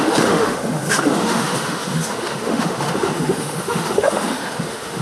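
Choppy water washing and slapping against a small boat's hull, with wind noise over it and a few faint knocks in the first half.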